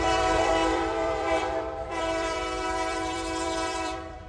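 Approaching diesel locomotive's air horn sounding a loud, steady chord of several notes, held for about four seconds with a brief dip about halfway through.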